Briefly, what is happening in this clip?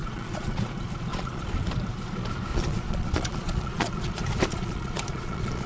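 Small boat adrift on open water: a steady low rumble with wind on the microphone, and scattered knocks and clatter on deck as a freshly caught halibut is handled.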